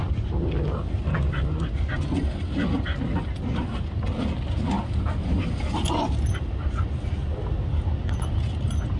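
Two dogs playing tug-of-war with a rope toy: panting and short low vocal sounds throughout, with a sharper, higher cry about five and a half seconds in.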